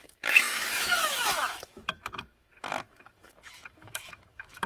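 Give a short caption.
Scattered metallic clicks and knocks as scooter variator and drive-belt parts are handled and fitted by hand.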